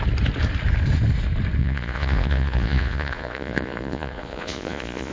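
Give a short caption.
Mountain bike riding over a gravel-and-dirt trail, tyres crunching with scattered clicks and rattles from the bike.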